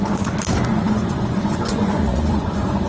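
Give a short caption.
Fingers picking and scraping brittle fins and scales off a dried fish over a steel plate: faint scattered crackles and clicks.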